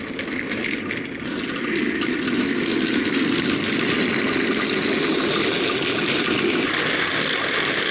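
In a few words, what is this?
toy truck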